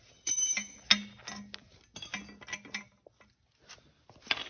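Steel tubular suspension arm of a snowmobile clinking and ringing as it is handled against the concrete floor: a loud metallic strike about half a second in, then several lighter clinks over the next two seconds, each leaving a brief ring. A couple of soft rustles follow near the end.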